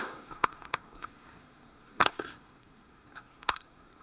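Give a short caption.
A crab's shell cracking and snapping as its legs and claws are broken off by hand: scattered sharp cracks.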